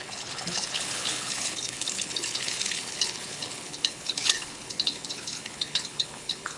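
Gram-flour-battered salmon pieces deep frying in hot vegetable oil in an electric deep fryer: a steady sizzle with many sharp crackles and pops.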